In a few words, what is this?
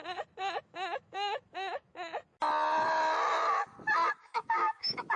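laugh, donkey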